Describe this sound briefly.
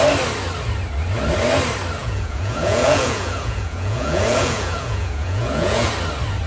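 1968 Porsche 911's air-cooled flat-six engine being blipped over and over.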